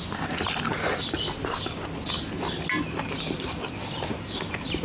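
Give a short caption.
Small birds chirping repeatedly in the background.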